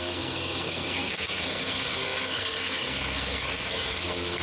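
Raw beef mince sizzling in hot oil as it goes into the pan and is stirred, a steady hiss. Two sharp clicks in quick succession about one and a half seconds in.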